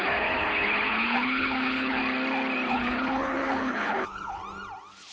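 City traffic noise with an emergency-vehicle siren that sweeps rapidly up and down in pitch from about one and a half seconds in, dying away shortly before the end.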